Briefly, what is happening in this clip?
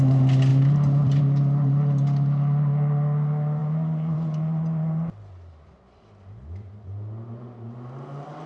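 Rally car engines at full throttle on a gravel stage.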